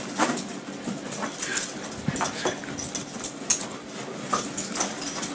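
Dog whimpering now and then while it plays, among scattered light taps and scuffles.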